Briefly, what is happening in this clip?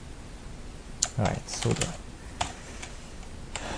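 Computer keyboard being typed on: irregular single keystrokes.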